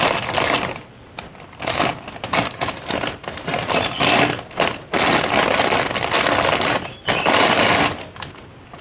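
Thin clear plastic bag crinkling in irregular bursts as hands work it open, with a short pause about a second in and fading out near the end.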